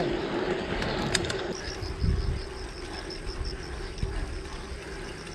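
Wind rumble and tyre noise from a mountain bike rolling along a paved road. From about two seconds in, a faint high chirping repeats about five times a second.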